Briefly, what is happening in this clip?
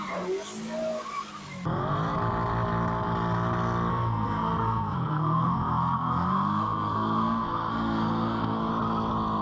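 Mid-engine, rear-wheel-drive Honda Civic EG hatchback with a B18B1 four-cylinder doing donuts: the engine is held up in the revs, rising and falling, while the rear tires squeal and skid.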